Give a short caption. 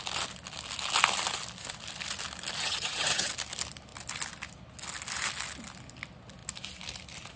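Small plastic bags of diamond-painting drills crinkling irregularly as they are handled.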